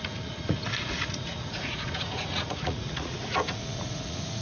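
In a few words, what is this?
raccoon claws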